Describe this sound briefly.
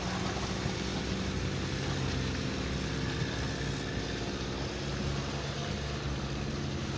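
Engine of an off-road 4x4 SUV running at low, fairly steady revs while it crawls down a steep muddy bank. There is an even rush of wind noise over it.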